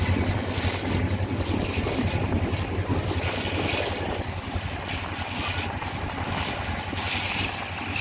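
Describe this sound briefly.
EMD GL18B diesel locomotive hauling a passenger train, its engine running with a steady low hum over the rumble and clatter of wheels on rail.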